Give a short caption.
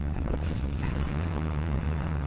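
Yamaha SHO jet ski engine running at a steady low speed, a constant hum, with wind buffeting the microphone and sea water rushing.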